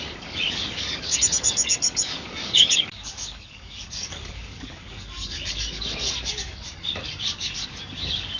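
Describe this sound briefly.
Many small aviary finches and canaries chirping and calling together, a dense overlapping chatter of short, repeated high calls.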